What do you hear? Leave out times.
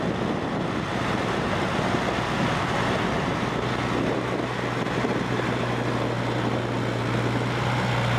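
JCB backhoe loader's diesel engine running under load as the front bucket pushes and scoops soil.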